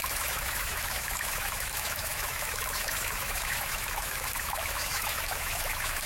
Oakville, Ontario Canada - Stream and Noise Pollution